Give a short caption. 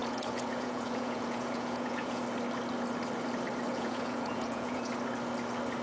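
Potter's wheel turning with a steady low hum while wet hands work the spinning earthenware clay, giving a continuous watery swishing.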